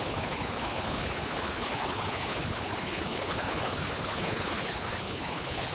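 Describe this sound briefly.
Steady rush of fast-flowing water from a mountain stream and waterfall, an even noise with no breaks.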